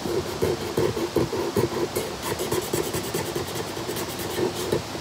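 Marker scribbling across a flocked velvet colouring poster in quick, repeated back-and-forth strokes, faint and scratchy.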